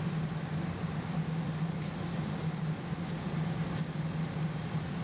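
Fire truck's diesel engine running steadily with a constant low hum.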